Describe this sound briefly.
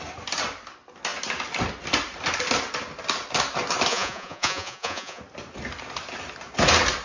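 Gift wrapping paper and plastic packaging being torn open and crinkled by hand: a dense, irregular run of crackles and rips.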